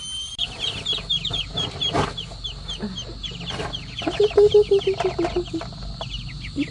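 A brood of ducklings peeping over their feed: a rapid, constant stream of short, high, falling peeps.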